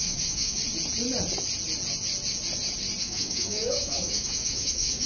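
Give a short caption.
Steady, high-pitched chorus of insects chirring with a fast, fine pulse.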